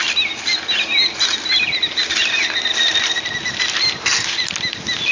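Birds chirping, a steady run of short, high calls, with footsteps on the muddy bank and a sharp click near the end.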